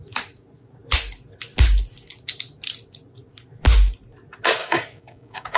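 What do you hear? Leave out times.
Plastic Lego bricks clicking and snapping together as pieces are pressed onto a model and picked from a loose pile, in scattered irregular clicks. A few louder, duller knocks come in among them.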